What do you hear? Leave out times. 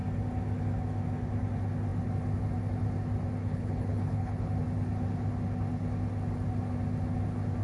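Indesit IDC8T3B tumble dryer running: a steady, even hum from the drum motor and fan.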